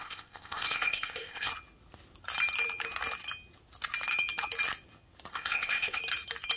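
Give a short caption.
Many wooden toothpicks held in gloved fingers rapidly tapping an empty large glass beer stein: a dense flurry of light clinks, with the glass ringing a clear high note under them. The tapping stops briefly a few times.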